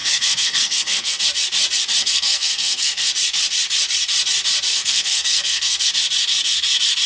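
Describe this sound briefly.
Sandpaper rubbed by hand along the steel blade of antique Solingen tailor's shears, in fast, even back-and-forth strokes that make a continuous high scratching hiss. It is sanding the rust and dark patina off the blade.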